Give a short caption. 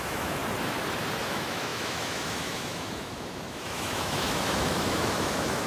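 Ocean surf breaking and washing up the beach.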